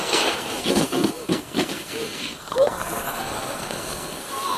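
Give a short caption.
Snowboard sliding past over packed snow.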